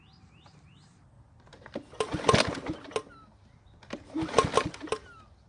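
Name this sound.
lawn mower engine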